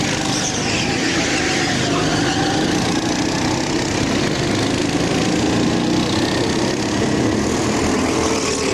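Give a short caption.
Several racing karts' small engines running on track, their pitch rising and falling continuously as they accelerate, lift for corners and pass by.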